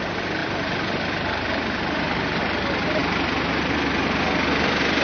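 Busy city street ambience: a steady rush of road traffic with passers-by talking, growing a little louder toward the end.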